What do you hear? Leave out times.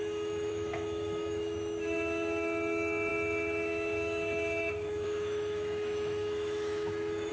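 CNC engraving machine's spindle running with a steady whine while the cutter mills a flat plate.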